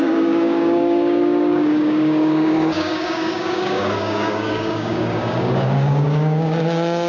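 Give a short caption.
Porsche 996 GT3 racing cars' 3.6-litre flat-six engines at high revs, the note climbing through each gear and dropping at every shift, with downshifts on corner entry.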